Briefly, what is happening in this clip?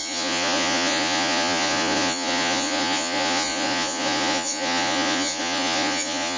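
La Minerva meat band saw running steadily and cutting mutton on the bone into pieces: a constant motor hum with a high whine from the blade, broken by frequent short ticks and knocks as the blade meets bone and the pieces are pushed across the steel table.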